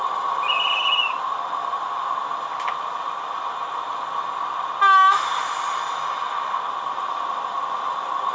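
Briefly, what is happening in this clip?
A model narrow-gauge diesel locomotive's sound system running a steady engine hum.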